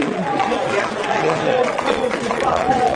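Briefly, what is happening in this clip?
Several men's voices shouting and calling over one another right after a goal, with scattered sharp clicks among them.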